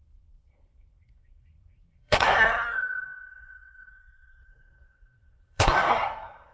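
Two pistol shots from a 9mm SIG P320 Spectre Comp, about three and a half seconds apart, the first about two seconds in. A clear metallic ring, like a struck steel target, hangs on for a couple of seconds after the first shot.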